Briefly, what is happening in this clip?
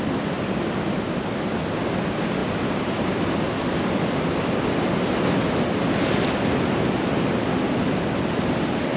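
Ocean surf breaking and washing onto the shore.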